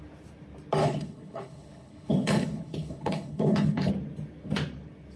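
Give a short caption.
Hard plastic tool housing knocking against a metal workbench while the motor end of a Makita DHR243 rotary hammer is handled: a few faint clicks.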